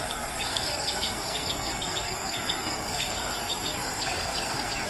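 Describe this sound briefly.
Insects, several at once, calling: steady high-pitched trills with rows of quick chirps repeating over them, against an even background hiss.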